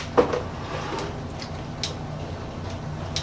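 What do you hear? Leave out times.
Light knocks and handling sounds of a plastic paint bucket and brush being moved and set down on a workbench.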